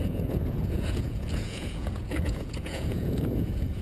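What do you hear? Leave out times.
Mountain bike rolling down a rocky trail, heard from a handlebar-mounted camera: a steady low rumble of wind on the microphone and tyres on stone, broken by scattered clicks and rattles as the bike goes over rocks.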